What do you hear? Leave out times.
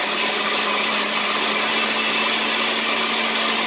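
Countertop blender running steadily, puréeing a green tomatillo and chile salsa, with a steady motor hum under the whirr.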